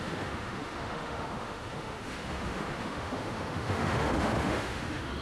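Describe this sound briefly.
Ocean surf.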